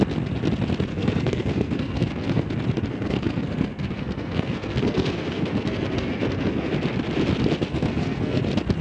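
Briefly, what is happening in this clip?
Strong wind buffeting the microphone, a dense, fluttering rumble, over the rotor and engine noise of an MV-22 Osprey tiltrotor lifting off and climbing away.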